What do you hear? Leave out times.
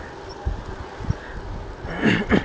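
Riding noise from a Rad Rover electric bike on a paved trail: a steady motor-and-tyre hum under wind rush on the microphone.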